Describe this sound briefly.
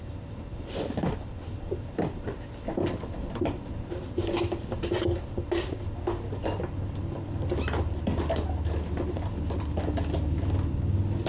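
Kittens playing: irregular thumps, knocks and scuffs of paws and small bodies landing, scrambling and wrestling.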